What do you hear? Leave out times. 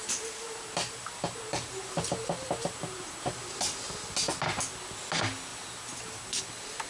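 Plastic Lego pieces clicking and snapping as they are handled, pulled off and pressed back on.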